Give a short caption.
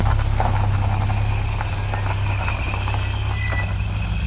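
Classic cars driving slowly over gravel: a low engine rumble.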